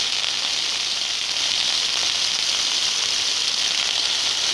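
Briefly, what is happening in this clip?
Freshly washed water spinach (kangkung) sizzling loudly in hot oil in a wok as it is stirred: a steady hiss from the wet leaves hitting the oil.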